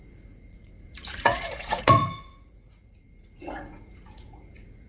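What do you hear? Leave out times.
Water poured from a steel cup onto soaked rice and moong dal in a pressure cooker, in a few separate splashing pours.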